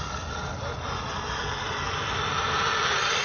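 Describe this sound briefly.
Electric radio-controlled car on a 2S LiPo battery running over pavement, its motor and tyres making a steady rough whirr.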